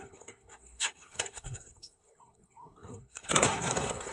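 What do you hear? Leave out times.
Young cockatiels making short, raspy calls, with a few sharp clicks.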